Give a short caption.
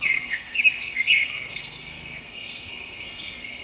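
Wild birds chirping and calling in a continuous high chatter, broken by four louder bursts of quick repeated notes spread through the stretch.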